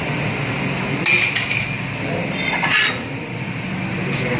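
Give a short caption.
Metal hand tools clinking and knocking against metal under a vehicle.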